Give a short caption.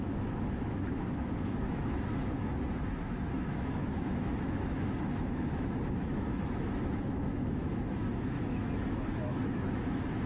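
Wind and road noise rushing over a bike-mounted action camera's microphone while riding at race speed in a pack of cyclists: a loud, steady low rumble.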